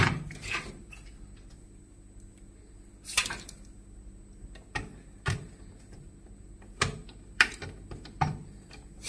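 Scattered, quiet clicks and taps of a screwdriver and screw against metal as a motherboard mounting screw is driven into the corner of a metal computer case, about ten separate short knocks at irregular intervals.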